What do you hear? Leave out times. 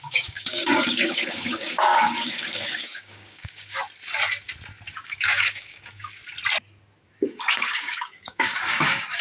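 Tap water running into an aluminium pot of chopped bottle gourd leaves while they are swished and rinsed by hand.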